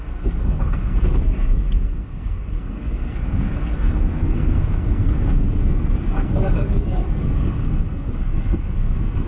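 Wind buffeting the microphone: a loud, steady low rumble, with faint voices in the background.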